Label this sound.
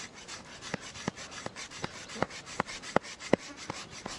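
fish scraping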